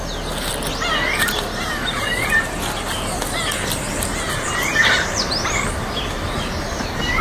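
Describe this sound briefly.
Mixed chorus of wild birds: many short chirps, whistles and calls from several species overlapping continuously, with a low steady hum underneath.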